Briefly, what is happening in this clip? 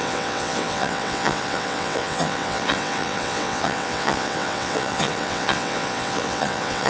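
Automatic auger powder filling machine running.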